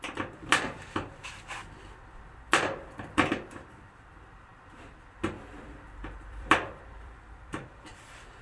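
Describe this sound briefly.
Irregular sharp knocks and clicks of a hand tool working at a washing machine's plastic bottom cover, prying at a cover that won't come off.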